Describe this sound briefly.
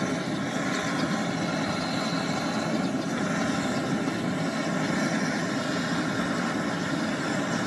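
Gas brazing torch flame burning with a steady rushing noise while it heats a copper pipe joint on a refrigerator compressor.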